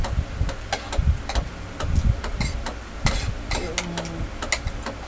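Metal spoons and forks clinking against plates in irregular light clicks, with eating sounds and a few soft low thumps.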